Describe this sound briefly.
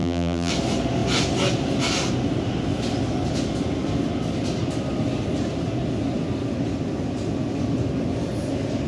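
Helsinki Metro train running at speed, heard from inside the carriage: a steady low rumble of wheels on rail and running gear.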